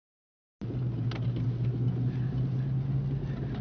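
Vehicle engine and road noise heard from inside the cabin while driving: a steady low hum over a rumble, cutting in abruptly a little under a second in.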